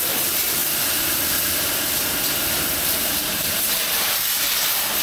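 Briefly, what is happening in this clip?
A pressure washer is running: the high-pressure water jet hisses steadily as it sprays a motorcycle, with the low hum of the washer's pump beneath it.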